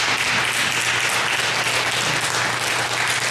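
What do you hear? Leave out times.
Congregation applauding steadily: dense, continuous clapping from many people.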